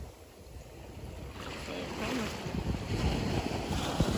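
Small waves washing up over a sandy shore: the hiss of the wash builds from about one and a half seconds in, with wind buffeting the microphone underneath.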